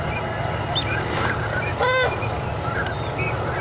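A flock of sandhill cranes calling in flight, many faint distant calls overlapping throughout, with one louder, nearer call about halfway through.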